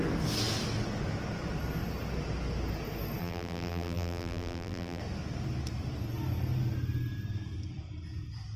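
Road vehicle noise, a steady engine-and-tyre sound that slowly dies away, as of traffic passing by.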